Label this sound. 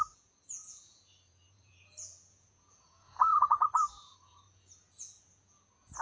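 zebra dove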